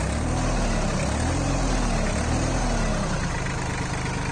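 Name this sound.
tractor engine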